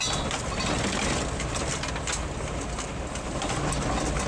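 A car rolling slowly along a gravel road, heard from inside the cabin: a steady low rumble with the tyres crunching over the gravel and occasional sharp clicks, the loudest just after the start.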